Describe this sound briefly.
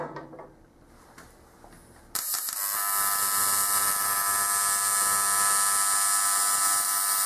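AC TIG welding arc on aluminum sheet.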